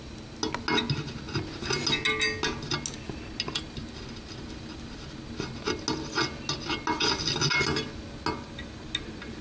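Soldering iron tip and copper wire tapping and scraping against each other and an aluminium plate while a wire is soldered to an antenna connector: two bouts of quick metallic clicks and scrapes, from about a second in to three seconds and again from about six to eight seconds.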